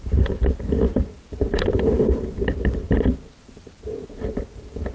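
Irregular knocks and rumbling thumps close on the microphone, as from a bike-mounted camera being jostled or rubbed. They start suddenly, are loud for about three seconds, then go on fainter.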